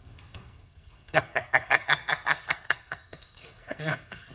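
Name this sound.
laughter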